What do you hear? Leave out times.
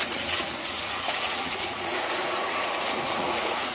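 Hart vacuum cleaner running steadily while it sucks up small beads and balloon debris, which click and rattle as they are pulled through the floor head into the canister.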